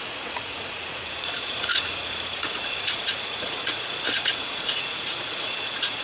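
Small precision screwdriver clicking and scraping against a tiny screw and the scale-model engine's parts as the screw is started and turned in: a scatter of faint, irregular light ticks.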